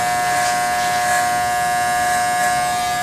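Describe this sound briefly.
Electric hair clippers running with a steady buzzing hum as they cut short hair, partly worked over a comb.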